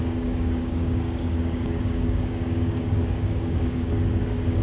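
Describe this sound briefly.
A steady mechanical hum with a few held tones over a low rumble, like a workshop fan or air-conditioning unit.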